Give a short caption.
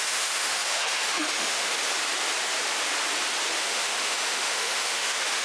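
Steady rushing of a nearby waterfall.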